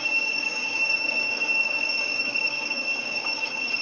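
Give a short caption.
Insects droning in a steady high-pitched tone.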